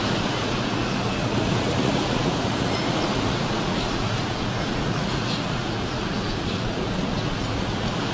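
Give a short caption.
Ocean surf washing steadily on the shore, with seagulls calling over it.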